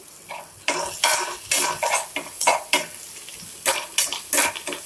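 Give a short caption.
Chopped ginger and green chillies frying in hot mustard oil with a faint sizzle.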